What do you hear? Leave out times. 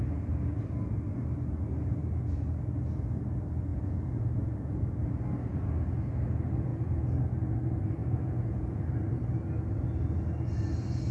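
Steady low rumble of city traffic heard from high above a busy elevated highway.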